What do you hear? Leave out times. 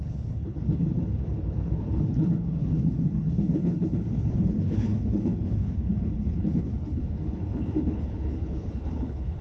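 Electric rapid train running at speed, heard from inside the front car just behind the driver's cab: a steady rumble of wheels on rail, with occasional sharp clicks from the track.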